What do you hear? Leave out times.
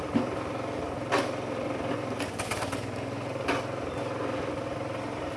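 Kinetic Super Split log splitter's small engine running steadily on its open belt-and-pulley drive.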